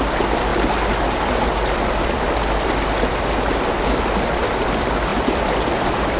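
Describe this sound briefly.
Small woodland brook running over a low drop: a steady rush of water.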